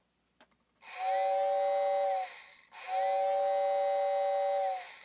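Vintage Lionel whistle station's motor-driven impeller whistle blowing twice, a loud two-note chord. The first blast lasts about a second and a half, the second about two seconds; each swells in as the motor spins up and fades as it runs down. A faint click comes just before the first blast.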